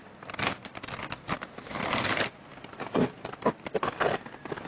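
Paper burger wrapper crinkling and rustling in short bursts as a burger is handled and bitten into.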